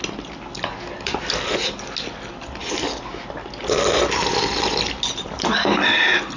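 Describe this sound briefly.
Spoons and forks clicking and scraping against ceramic soup bowls while hot jhol momo soup is eaten.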